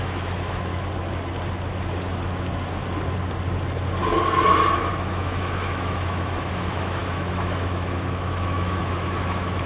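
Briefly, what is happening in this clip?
Steady low drone of a passing chemical/oil products tanker's machinery, over a hiss of water and wind.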